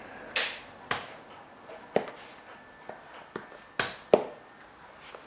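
Stylus tapping and clicking against a pen tablet while writing: about eight short, sharp clicks at uneven intervals.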